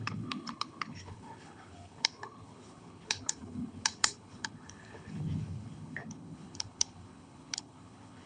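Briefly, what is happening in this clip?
Soundcore over-ear headphones being handled: scattered faint clicks from their plastic parts and buttons as they are switched on, with a few soft thumps from the handling.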